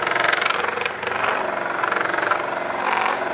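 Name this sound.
lathe sanding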